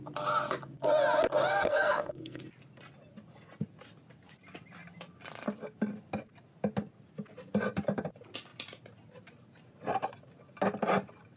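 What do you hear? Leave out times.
Handling and assembly noise on a loudspeaker cabinet: scattered knocks and clicks as parts are set in and fitted, with three longer stretches of scraping and rubbing.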